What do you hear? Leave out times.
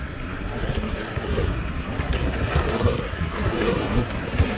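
Mountain bike riding fast down a dirt singletrack: wind rushing over the camera microphone over a steady rumble of knobby tyres on packed dirt, with the bike rattling.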